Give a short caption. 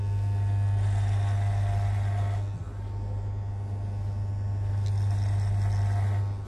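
Freshly oiled electric hair clippers buzzing steadily as they trim the hair at the sides, swelling louder at times as they work close to the ear.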